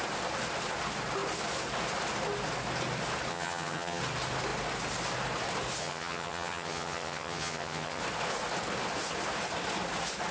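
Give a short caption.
Steady rushing hiss of water.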